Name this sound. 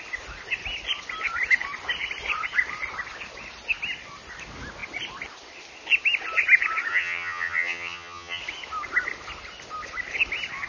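wild dogs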